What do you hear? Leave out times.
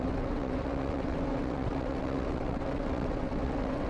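FPV foam RC plane in flight, recorded onboard: a steady motor-and-propeller drone over heavy wind rush.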